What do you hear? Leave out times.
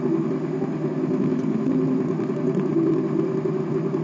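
Electric stand mixer running at a steady speed, a continuous motor hum as its beater creams soft butter, sugar and egg yolks in a stainless steel bowl.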